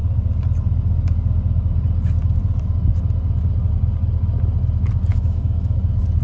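A motor vehicle's engine idling, a steady low rumble, with faint crinkles of a plastic bread bag being handled over it.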